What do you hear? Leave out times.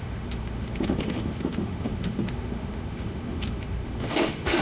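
Gloved hands handling an automatic-transmission part on a steel bench while a small brush dabs assembly lube onto it: soft rustling and faint scraping.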